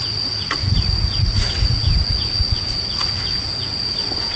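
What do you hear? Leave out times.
Insects shrilling in a steady high-pitched chorus.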